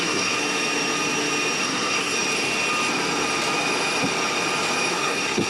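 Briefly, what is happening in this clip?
Steady rushing running noise of a moving passenger train, heard from on board.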